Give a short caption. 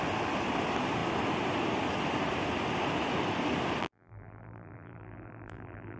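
Rushing mountain stream, a loud steady roar of white water tumbling over rocks.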